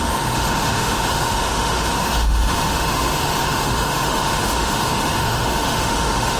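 Steady hiss and faint hum of a camcorder's recording noise in an empty room, with a thin constant tone, and one dull low thump about two and a half seconds in.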